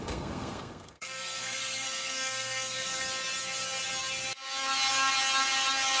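Steady background hiss, then a cordless drill's motor running at an even speed on a wooden chair frame for several seconds, with one short break about halfway and louder after it.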